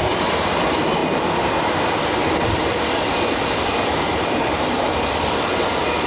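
Airbus A319 jet engines running at idle as the airliner taxis in, a steady rumble with a faint high whine.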